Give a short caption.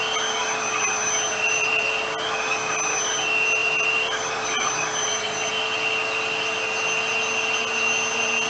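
RevAir reverse-air hair dryer running, its base unit's suction fan drawing a section of hair into the wand: a steady rush of air over a constant hum, with a faint whistle that comes and goes and wavers in pitch.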